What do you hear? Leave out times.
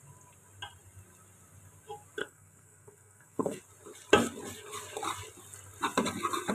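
Garlic, ginger and red chilli paste frying in hot oil and onions in a pressure cooker. Light clicks come first.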